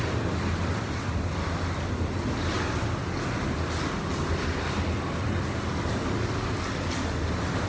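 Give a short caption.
Steady rushing of water in a spa pool, with a low rumble underneath.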